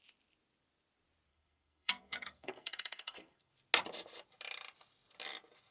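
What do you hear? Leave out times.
Rusted screws and the pivot nut of a hand guillotine cutter being turned loose with a screwdriver and a wrench: scattered creaks, scrapes and metal-on-metal clicks.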